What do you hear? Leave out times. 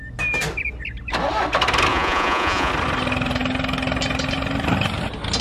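A few clicks and knocks as a small metal roller is set onto a toy trailer.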